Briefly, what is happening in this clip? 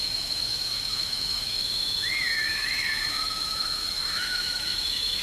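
Several birds chirping and calling in short, quick phrases, over a steady high-pitched insect drone.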